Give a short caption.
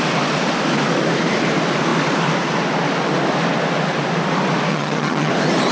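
Ocean surf washing against the rocks at the foot of a sea cliff, heard from above with wind on the microphone.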